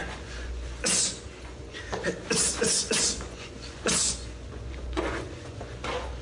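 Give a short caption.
A boxer's short, sharp exhalations with each punch while shadowboxing, coming in quick clusters of two to four with brief pauses between combinations.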